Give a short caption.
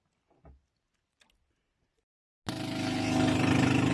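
A few scattered knocks.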